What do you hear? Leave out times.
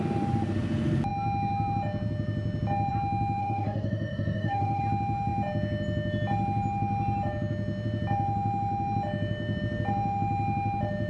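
Railway level-crossing warning alarm sounding its repeating two-tone signal, a high tone and a lower tone alternating steadily, over a continuous low rumble.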